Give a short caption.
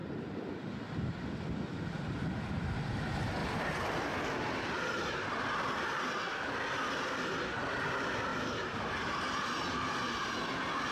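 Passenger train behind a steam locomotive passing close at speed.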